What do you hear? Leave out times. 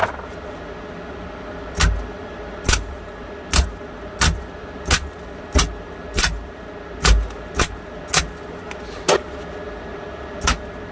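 Welder laying down short spurts of weld on a small steel pistol trigger to build up new metal.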